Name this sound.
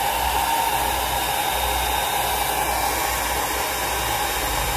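hair dryer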